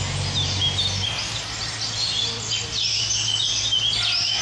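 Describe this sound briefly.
Birds chirping and singing in deciduous woodland, many short repeated calls overlapping.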